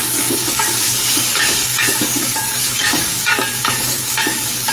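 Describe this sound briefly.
Sausage and chicken pieces sizzling in hot oil in a stockpot, with a steady hiss. A wooden spoon scrapes and knocks against the pot as they are stirred.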